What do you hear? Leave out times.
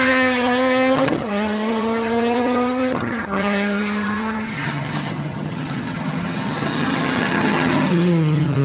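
Rally car engine driven hard, its revs climbing and dropping over and over as it shifts through the gears.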